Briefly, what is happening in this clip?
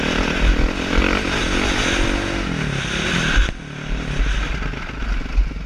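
Motocross dirt bike engine revving up and down, rising and falling in pitch again and again as it is ridden over a dirt track, heard from a helmet-mounted camera with wind rumbling on the microphone.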